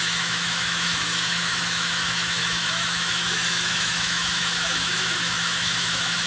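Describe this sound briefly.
Steady hiss of air blowing from the shower heads of a Build-A-Bear bath station, over a low blower hum.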